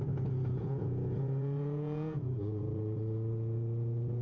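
Motorcycle engine pulling under acceleration, its pitch climbing steadily. About two and a half seconds in, the pitch drops sharply as the rider shifts up a gear, then starts climbing again.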